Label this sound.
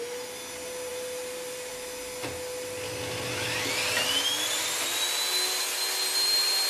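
vacuum cleaner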